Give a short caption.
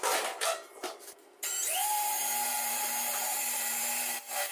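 Metalwork on a steel car wheel rim.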